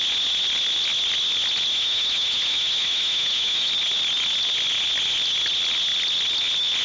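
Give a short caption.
A loud, steady high-pitched hiss that runs without a break.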